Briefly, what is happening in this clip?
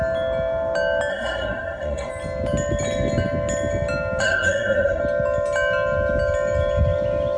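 Wind chimes ringing.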